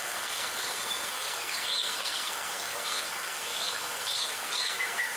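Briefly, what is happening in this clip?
Small songbirds chirping and calling over and over against a steady background hiss.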